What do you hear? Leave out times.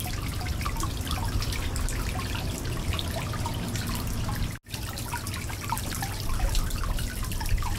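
Wooden spoon stirring and folding cupcake batter in a bowl: a steady run of small wet clicks and light scrapes as the spoon works the batter.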